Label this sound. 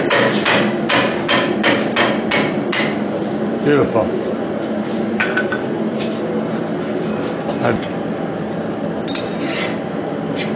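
power hammer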